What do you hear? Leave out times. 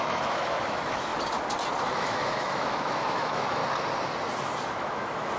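Steady roar of heavy road traffic, lorries' tyres and engines passing continuously.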